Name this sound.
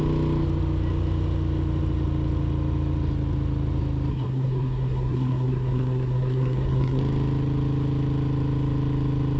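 motorcycle engine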